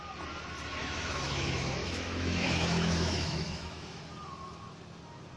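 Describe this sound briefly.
Road traffic passing close by: two motor vehicles go past one after another.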